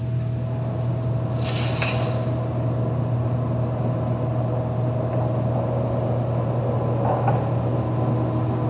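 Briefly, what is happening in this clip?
A steady low hum throughout, with a few short, faint scratches of a pin tool marking the soft clay slab roof.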